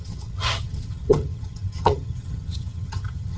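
A few faint clicks and rustles of gloved hands handling wires inside a compressor's electrical box, over a low steady hum.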